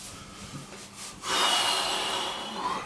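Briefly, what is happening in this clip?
Bath towel rubbed briskly over the body.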